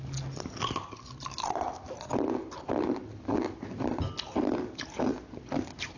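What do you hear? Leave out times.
Clear ice being bitten and chewed.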